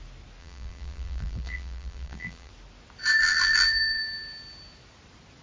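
The Fujitsu F-06D Girls' phone plays its built-in bicycle-bell ringtone through its small speaker. About two and a half seconds in comes one quick trill of rapid bell strikes, under a second long, which then rings out over the next second. A couple of faint clicks come before it.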